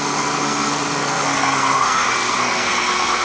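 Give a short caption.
Drilling rig's engine and hydraulic drive running steadily. Its pitch shifts down and up in several steps as the rotation speed is adjusted at the control panel, with a few brief dips in level.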